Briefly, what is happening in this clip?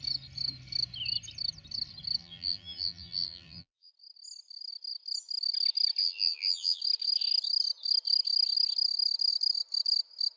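A cricket chirping steadily in a rapid, even pulse, high-pitched.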